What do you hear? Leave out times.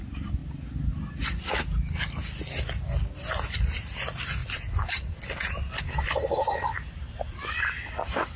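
Crackling and rustling of dry leaf litter as a baby monkey scrambles through it.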